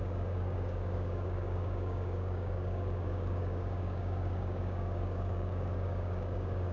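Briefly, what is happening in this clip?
Steady low drone of a commuter train standing at the platform.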